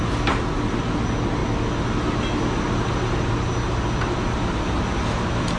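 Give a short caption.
Steady drone of a tanker's machinery, with a low, even hum under a wash of noise and a couple of faint clicks.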